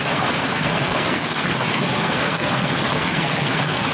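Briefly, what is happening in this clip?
Flowing water: a steady, even rush with nothing standing out from it.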